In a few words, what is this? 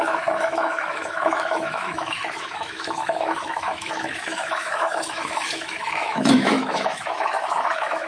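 frying fish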